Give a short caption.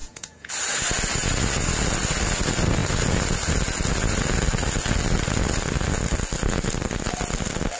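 Hot tempering oil with sesame and mustard seeds in a frying pan crackling.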